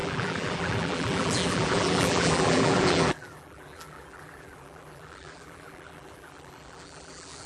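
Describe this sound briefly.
Outdoor ambience of birds calling over a steady noise.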